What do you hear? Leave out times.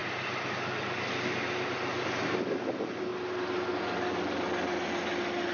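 Amtrak passenger train pulling away, with its GE Genesis P32AC-DM diesel locomotives at front and rear running under power and the cars' steel wheels rolling over the rails: a steady, loud rumble with a held engine drone.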